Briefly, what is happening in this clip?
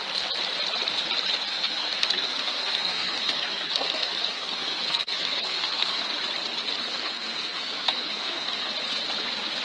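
Shallow rocky stream running over stones and small falls, a steady, fairly loud water noise heard close to the water.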